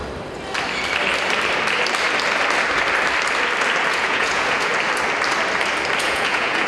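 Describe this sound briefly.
A few sharp table tennis ball strikes.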